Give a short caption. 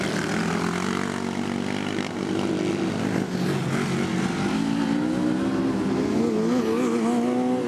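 Engines of several racing ride-on lawn mowers, revving up and down together, each pitch rising and falling repeatedly as the riders work the throttle.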